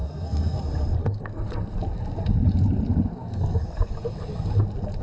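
Underwater sound of scuba divers breathing through regulators: exhaled bubbles rumble and gurgle in a steady low wash, with a stronger burst about two and a half seconds in and scattered small clicks.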